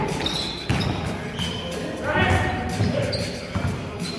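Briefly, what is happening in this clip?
Basketball bouncing on a hard gym floor during a game, with players shouting to each other several times, the sound echoing in a large sports hall.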